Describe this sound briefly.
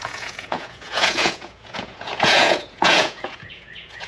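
Spring clamps unclipped and paper peeled and torn away from freshly epoxied screwdriver handle scales.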